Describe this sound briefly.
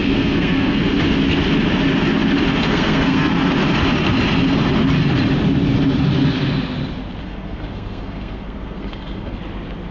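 Ex-ČD class 478 'Goggle' diesel locomotive 468 001 idling steadily close by, a loud, even engine note.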